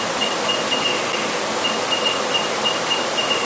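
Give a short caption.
Small piezo buzzer running off a homemade battery of liquid-filled cups with screw and copper-wire electrodes.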